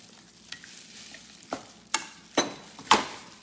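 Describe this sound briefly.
A spoon stirring chicken pieces through a thick yogurt marinade in a stainless steel mixing bowl.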